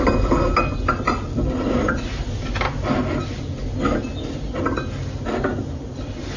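Glass and metal kitchenware clinking and rubbing as it is handled: a string of light, irregular clinks, some with a brief ring.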